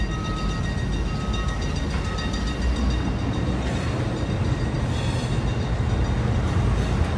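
Slow freight train rumbling along the track. A grade-crossing bell rings about once a second and stops a couple of seconds in.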